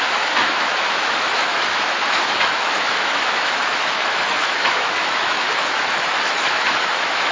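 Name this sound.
rain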